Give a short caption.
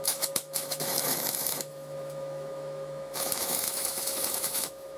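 Stick (arc) welding on a steel frame: the arc crackles and sizzles in repeated bursts as tack welds are laid.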